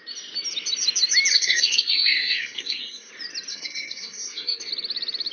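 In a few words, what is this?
bird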